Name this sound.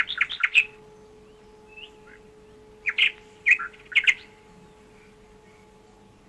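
songbird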